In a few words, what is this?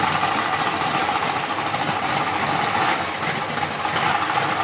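car engine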